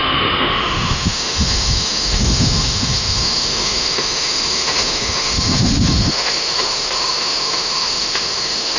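Steam hissing steadily from a small brass fitting on a copper model boiler, starting about half a second in, with faint light clicks.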